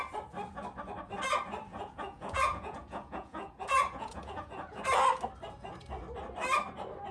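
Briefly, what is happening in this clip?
Domestic hens clucking again and again in short clustered calls.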